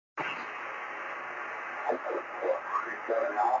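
Amateur radio receiver on a 10 GHz microwave link: hiss limited to a narrow band cuts in suddenly about a third of a second in, then a distant operator's voice comes through the speaker over the hiss from about halfway, speaking call-sign letters. On this path the voice still comes through clearly, not garbled by rainscatter.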